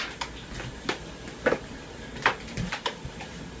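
A scattered run of light knocks and clicks, about seven in four seconds at an uneven pace, with no steady sound between them.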